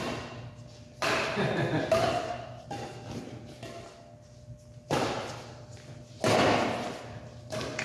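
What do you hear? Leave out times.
A few heavy thumps, about four.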